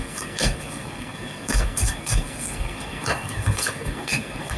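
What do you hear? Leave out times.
A deck of tarot cards being shuffled by hand.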